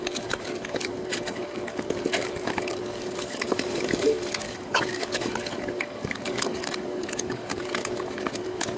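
Light, irregular clicks and taps of thin plywood case panels and a small circuit board being handled and pressed together by hand, over a faint steady electrical hum.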